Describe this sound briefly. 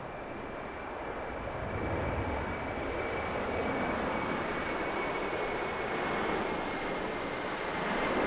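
Airbus A330-300's twin General Electric CF6-80E1 turbofans running at takeoff-climb power as it climbs out.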